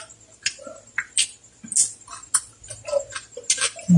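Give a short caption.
Close-up mouth sounds of people chewing boiled leafy greens: irregular small wet clicks and smacks.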